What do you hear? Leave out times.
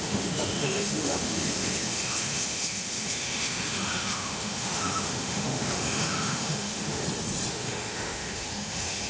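BR Standard Class 4MT 2-6-0 steam locomotive hissing steam as it works away.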